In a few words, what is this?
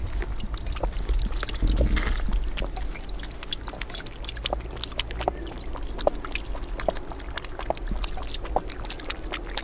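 water tap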